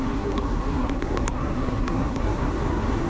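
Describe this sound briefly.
BMW G 310 R's single-cylinder engine pulled hard at full throttle, its pitch climbing and dropping back at each upshift as the bike accelerates to about 120 km/h, under heavy wind rush.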